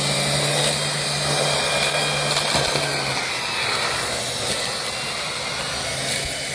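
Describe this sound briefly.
Miele vacuum cleaner running steadily while its floor head is pushed over a hard floor, sucking up scattered plant clippings, with the head rubbing along the floor.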